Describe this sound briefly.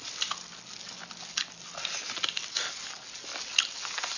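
Close-up wet chewing and lip-smacking while biting meat off a grilled rib, with many short sharp smacks and clicks.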